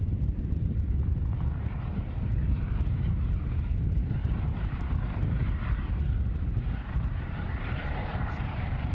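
Eurocopter EC135 helicopter hovering low, with a steady deep rotor rumble and a rushing turbine noise that grows louder through the middle and later part.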